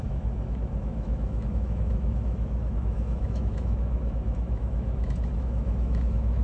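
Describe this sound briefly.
Semi truck's engine and road noise heard inside the cab.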